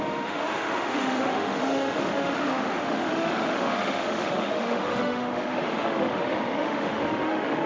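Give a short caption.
A pack of Super Pro race trucks running at speed on an oval track. Their engines rise and fall in pitch as they accelerate and pass.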